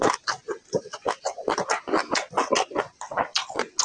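A person chewing food close to the microphone, with wet mouth smacks and clicks about five times a second.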